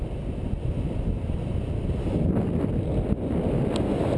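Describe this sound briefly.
Wind noise from the airflow of a paraglider in flight, buffeting an action camera's microphone: a loud, steady, low rumble of rushing air.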